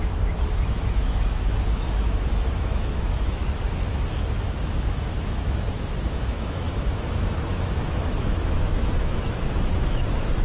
Schönhausen, Elbe, train bridge - ICE passing
ICE train crosses river Elbe direction Berlin
(SD702, Audio technica BP4025)
Hämerten, Germany, 19 May 2012